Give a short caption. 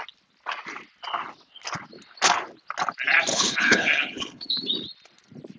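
Sheep bleating faintly several times.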